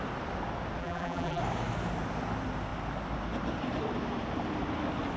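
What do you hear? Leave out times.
Steady rush of highway traffic.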